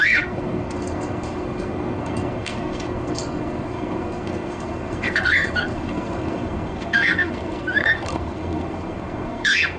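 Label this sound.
parrot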